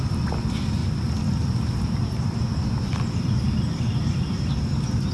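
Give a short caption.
Steady, high-pitched drone of insects.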